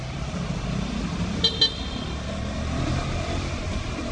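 KTM 200 Duke single-cylinder motorcycle riding steadily, its engine and road noise as a continuous low rumble. Two short horn beeps in quick succession about one and a half seconds in.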